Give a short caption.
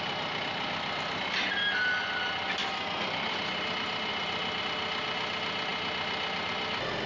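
Tractor diesel engine running steadily while the front-loader grapple works logs, with several sharp clunks and knocks from the grapple and logs along the way.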